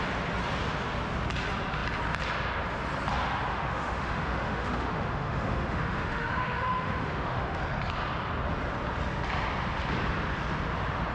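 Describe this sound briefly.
Ice hockey play on the rink: skate blades scraping the ice and sticks and puck knocking, with repeated short scrapes and thuds over a steady rink noise.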